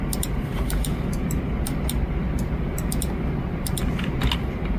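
Computer mouse and keyboard clicks, irregular and sharp, roughly three a second, over a steady low room hum.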